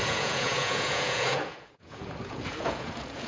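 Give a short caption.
Compressed carbon dioxide hissing from a gas cylinder through a hose into a closed bin, gassing poultry for culling.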